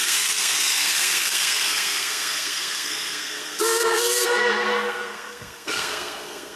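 Steam locomotive hissing steam, with a short steam whistle blast of several tones about three and a half seconds in.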